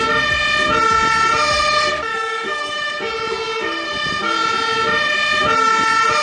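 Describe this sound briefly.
Fire engine's two-tone siren, stepping back and forth between two pitches.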